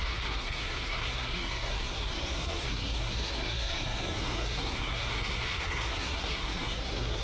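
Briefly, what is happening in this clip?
Kawasaki BK117 twin-turbine helicopter flying at a distance, a steady rumble of rotor and turbine.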